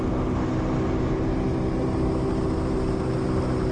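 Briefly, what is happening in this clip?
Boat's outboard motor running steadily at cruising speed with a constant, even pitch, mixed with the rush of water and wind past the hull.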